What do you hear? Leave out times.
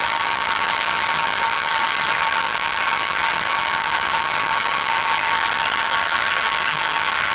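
Two Conair hand-held hair dryers running steadily, blowing hot air onto a plastic bumper cover to warm it: an even rushing of air with two steady whines.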